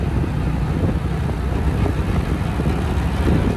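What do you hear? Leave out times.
Steady drone of a motorcycle ride: the engine running at an even cruising speed under road and wind noise.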